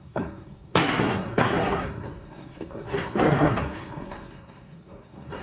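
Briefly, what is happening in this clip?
Knocks and short rattling bursts from a steel siding panel being handled against a wooden shed frame.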